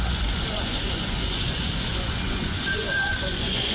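City street traffic: a van's low engine rumble as it pulls away dies down within the first half second, leaving a steady hum of traffic.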